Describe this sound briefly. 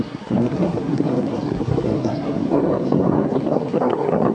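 Wind and riding noise on the microphone of a camera carried on a moving bicycle.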